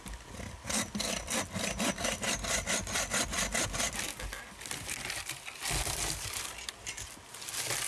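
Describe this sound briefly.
Hand saw cutting wood.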